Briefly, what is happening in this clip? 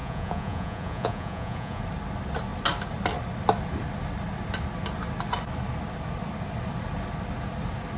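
Metal spatula scraping and clinking against a wok during stir-frying, with a scattering of short sharp knocks at irregular moments over a steady low hum.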